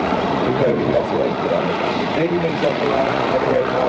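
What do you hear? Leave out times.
Westland Wasp HAS1 helicopter in flight: a steady drone of its Rolls-Royce Nimbus turboshaft and rotor.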